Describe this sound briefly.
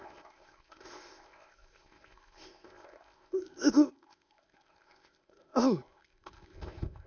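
Water churned by a swimmer, heard through a camera held underwater.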